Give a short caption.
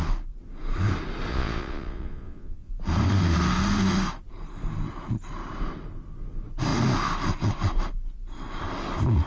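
A man snoring in his sleep, about six drawn-out snores in slow succession.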